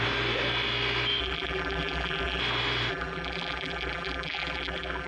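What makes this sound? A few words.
electrical hum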